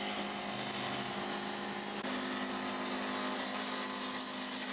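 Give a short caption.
CNC wood lathe turning a wooden blank into a stair baluster: a steady motor whine with the hiss of the cutter peeling off wood shavings.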